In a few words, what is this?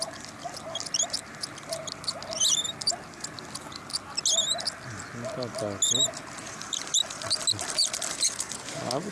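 bird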